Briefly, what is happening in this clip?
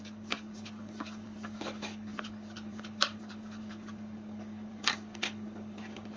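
Kitchen knife cutting boiled chicken breast into cubes on a plastic cutting board: irregular light taps of the blade on the board, with a few sharper knocks, over a steady low hum.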